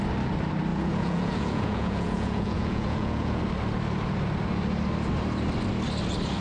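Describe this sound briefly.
Go-kart running at speed, heard from on board the kart: a loud, steady drone that holds through the lap with no let-up.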